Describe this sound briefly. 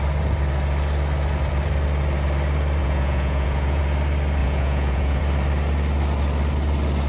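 International 885XL tractor's diesel engine running steadily as it pulls a small square baler through the hay.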